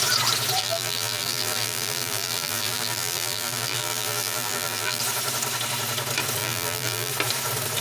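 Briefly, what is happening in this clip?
Banana fritters (maruya) frying in oil in a metal pan, a steady crackling sizzle with a low hum underneath.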